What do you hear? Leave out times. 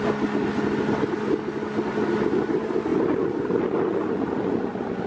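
Small outboard motor on a dinghy running steadily under way, with wind rushing on the microphone.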